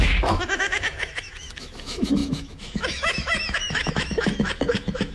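A sudden thump about a quarter of half a second in, then a person laughing in quick, high-pitched bursts.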